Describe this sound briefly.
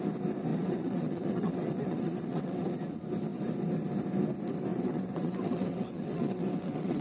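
Steady cabin noise of an IndiGo Airbus A320-family airliner moving on the ground with its jet engines at low power: an even hum with a steady engine tone and a faint high whine.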